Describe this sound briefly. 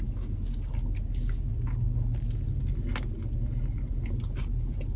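A person chewing a bread-roll sandwich.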